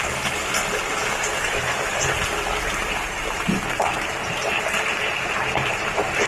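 Thick sauce simmering in a frying pan while it is stirred with a wooden spatula: a steady soft bubbling hiss, with a few light knocks of the spatula against the pan about three and a half seconds in and near the end.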